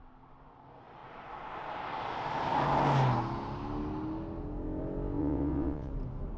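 Porsche 718 Cayman GTS 4.0 driving past at speed, its naturally aspirated 4.0-litre flat-six growing louder to a peak as it passes about three seconds in, then revving higher as it pulls away. The exhaust note is muffled by the particulate-filter exhaust but still sounds very good.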